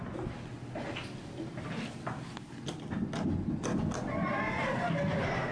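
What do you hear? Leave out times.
Hotel passenger elevator in use: its doors slide open and shut and the car runs.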